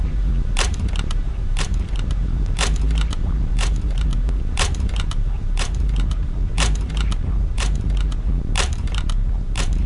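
Lamp switch clicks about once a second, each strong click trailed by fainter, out-of-step repeats of itself, over a steady low hum.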